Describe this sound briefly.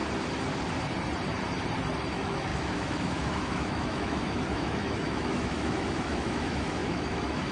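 Rotogravure printing and slitting machine running: a steady, loud mechanical din of rollers and drives with a thin steady high whine.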